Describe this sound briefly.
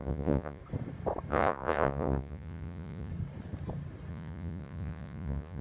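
Wind buffeting the microphone in irregular gusts.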